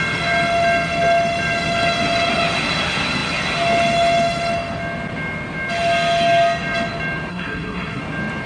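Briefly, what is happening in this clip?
Diesel-electric freight locomotives running as the train approaches.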